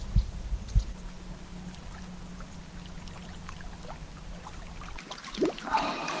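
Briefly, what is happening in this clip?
Lake water splashing and trickling in scattered small splashes over a steady low rumble.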